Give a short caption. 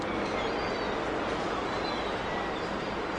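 Steady low drone of ship engines carrying across the water, with small birds chirping faintly now and then.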